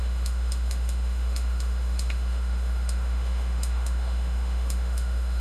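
Steady low electrical hum with light, irregular clicks a few times a second: a pen stylus tapping on a drawing tablet as letters are written stroke by stroke.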